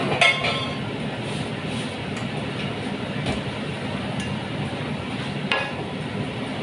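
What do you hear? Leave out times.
Metal cookware clinking against an electric stove.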